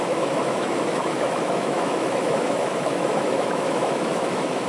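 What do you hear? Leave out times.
Shallow creek running fast down a narrow wooden-walled channel, a steady, even rush of water.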